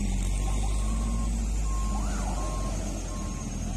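Heavy truck diesel engines idling with a steady low rumble, and a truck's reversing alarm sounding a repeated high beep.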